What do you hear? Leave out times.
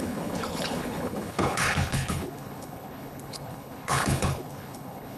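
Water bubbling in a stainless steel pot.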